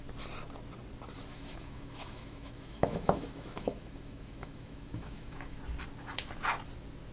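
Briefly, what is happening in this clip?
Hands handling a new phone's packaging and accessories: soft rustling and scraping with scattered small clicks.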